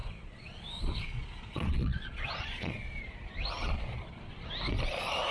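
LC Racing LC12B1 1/12-scale buggy's 5300 kV brushless motor whining up and falling away in pitch several times as the buggy speeds up and slows down. Two sharp thuds from the buggy hitting the track come about one and a half seconds in and again about four and a half seconds in.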